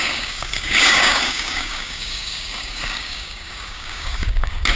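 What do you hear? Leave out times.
Snowboard sliding and scraping over snow, a steady hiss, heard through the action camera's microphone.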